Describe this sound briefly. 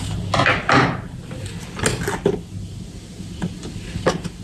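Kitchen scissors snipping and clicking as sponge cake is trimmed, mixed with light clicks and taps of cake pieces being handled on a plate.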